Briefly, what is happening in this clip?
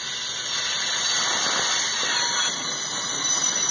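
Freight train cars rolling past close by, with a steady high-pitched squeal from the steel wheels on the rail.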